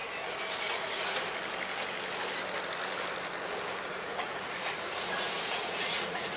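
Freight train cars, centerbeam flatcars and boxcars, rolling past at close range: a steady rumble of steel wheels on rail, broken by a few sharp clicks.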